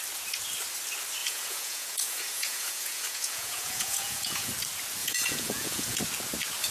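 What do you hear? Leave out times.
A person eating cooked snails: sharp wet mouth clicks and smacks scattered throughout.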